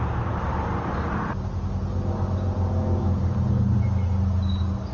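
A low, steady motor hum with faint high bird chirps near the end.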